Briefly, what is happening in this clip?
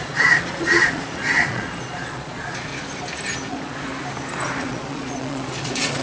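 A bird calling.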